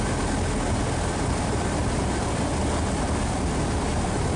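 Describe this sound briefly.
Maule MX-7 light aircraft's piston engine and propeller at low power, with wind noise, heard from inside the cockpit through the landing.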